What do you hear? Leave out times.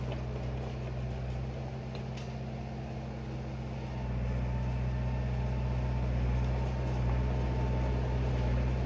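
John Deere 450B crawler dozer running as it drives away.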